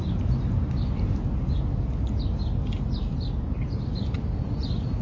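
Small birds chirping: a scattered run of short, high, falling chirps over a steady low rumble of wind on the microphone.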